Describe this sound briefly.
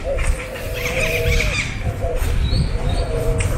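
An animal's low calls.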